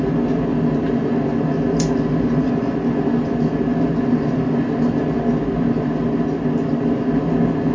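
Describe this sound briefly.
Steady mechanical hum of a household appliance running in a small room. A few light clicks are scattered through it.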